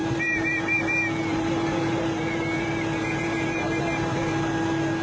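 Heavy lifting crane's engine running steadily under load, a constant hum with steady tones, while it holds a railway locomotive aloft. A few short high chirps sound between about half a second and a second in.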